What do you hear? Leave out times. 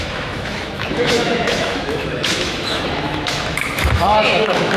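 Fencing footwork on a metal piste: a run of sharp clicks and knocks.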